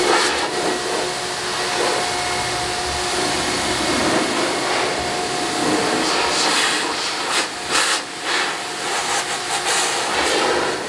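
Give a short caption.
Electric car-drying blower (air chamois) blowing a steady rush of air.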